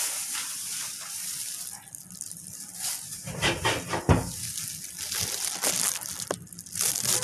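Handling noise of a plastic toy capsule vending machine: rustling of a disposable plastic glove and plastic clatter as its top is taken hold of. There is a sharp knock about four seconds in and two light clicks a couple of seconds later, over a steady hiss.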